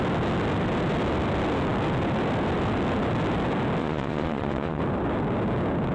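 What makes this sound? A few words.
wind noise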